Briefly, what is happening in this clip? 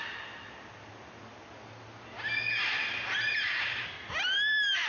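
Forest birds calling.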